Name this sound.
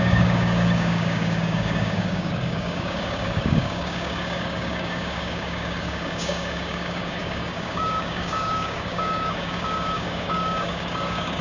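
semi truck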